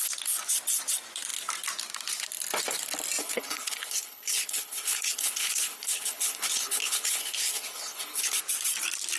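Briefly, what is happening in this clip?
Aerosol spray can being sprayed onto a wooden block in quick, short bursts of hiss, repeated many times.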